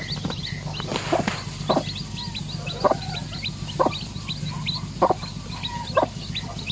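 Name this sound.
chicken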